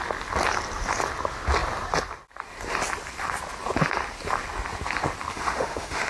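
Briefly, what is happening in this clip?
Footsteps of someone walking on a dirt forest path, a soft irregular series of scuffs and light crunches.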